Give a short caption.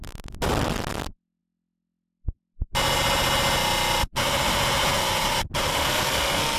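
Very loud, harsh distorted noise like blasted static.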